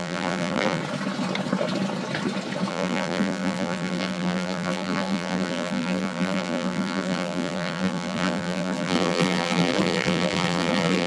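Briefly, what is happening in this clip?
Steady running-water noise.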